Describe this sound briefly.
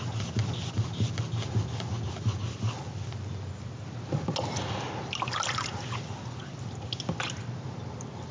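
A knife blade rubbed back and forth flat on a wet 6,000-grit Japanese waterstone, a soft repeated scraping as the secondary edge is polished.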